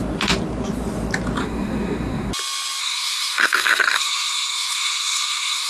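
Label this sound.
mouse click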